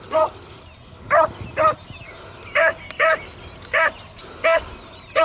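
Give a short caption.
A beagle baying steadily as it trails a rabbit by scent.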